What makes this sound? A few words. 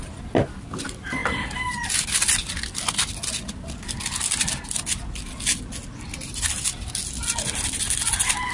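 rag rubbing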